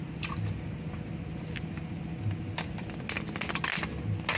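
Handling noise: scattered sharp clicks and crackles in the second half, loudest about four seconds in, as hands work the bait, line and mangrove wood close to the microphone. A thin steady high whine runs underneath.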